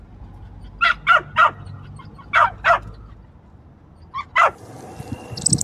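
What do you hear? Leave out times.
A puppy's short yips and barks.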